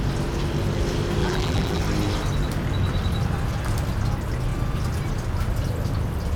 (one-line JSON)
{"title": "Heraklion Yacht Port - on a pier", "date": "2012-09-28 10:04:00", "description": "port ambience. electric box malfunction, forgotten water hose, roar form the nearby airport, horns form the roundabout", "latitude": "35.34", "longitude": "25.14", "altitude": "1", "timezone": "Europe/Athens"}